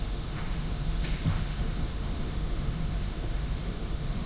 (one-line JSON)
{"title": "Zentralbibliothek @ TU Berlin - Fensterschließung", "date": "2022-02-10 14:33:00", "description": "Special Thanks to the Pförtner for opening the windows for me", "latitude": "52.51", "longitude": "13.33", "altitude": "36", "timezone": "Europe/Berlin"}